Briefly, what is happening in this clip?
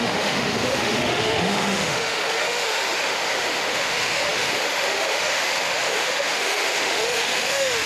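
Off-road 4x4 SUV's engine revving as it churns through a deep mud pit, the revs rising and falling several times over a steady noisy wash.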